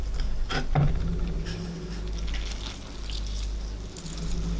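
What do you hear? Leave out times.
Fingers shelling a boiled prawn.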